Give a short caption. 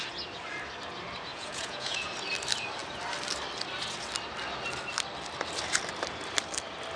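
A tortoise biting and tearing zucchini leaves.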